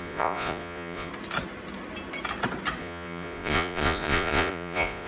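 Cleaver blade laid flat on a wooden cutting board and struck by hand to crack cumin and coriander seeds: light taps at first, then about six heavy knocks, three or four a second, starting past halfway.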